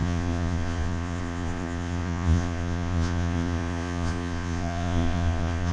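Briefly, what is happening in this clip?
Passenger train rolling through a station yard, heard from inside the coach: a steady rumble of wheels on rails, broken by irregular clacks and knocks as the wheels run over the track.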